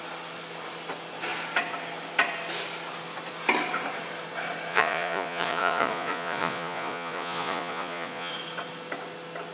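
Sheet metal and steel clamp parts of a welding jig knocking and clinking at irregular intervals as the sheet is positioned and the clamps are tightened by hand, over a steady hum.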